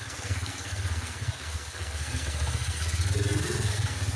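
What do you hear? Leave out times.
Motorcycle running while being ridden along a road, a continuous low rumble that swells and eases.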